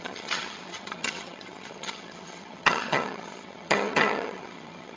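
Wooden knocks and taps from the parts of a mortise-and-tenon frame-and-panel door as the top rail is set down onto the stiles' tenons: a few light taps, then sharper knocks about three and four seconds in.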